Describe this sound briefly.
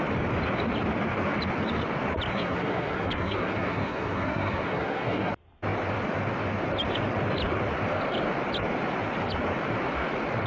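Bald eaglet being fed, giving short, high peeps scattered throughout over a steady rush of wind and surf on the nest-cam microphone.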